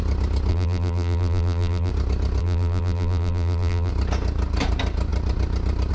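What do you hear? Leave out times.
Gehl 4400 skid steer loader's engine running steadily as the loader arms are let down on their hydraulic lift cylinder. The engine has a slight miss, which the owner puts down to having flooded it while starting.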